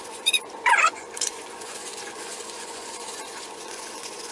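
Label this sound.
dog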